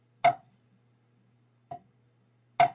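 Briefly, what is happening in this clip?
Slow drumstick strokes on a practice pad, alternating loud and soft.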